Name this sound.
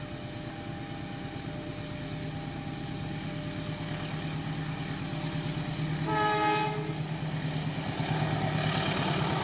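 train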